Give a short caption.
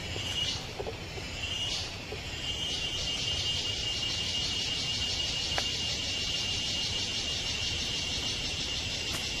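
An insect calling in the forest.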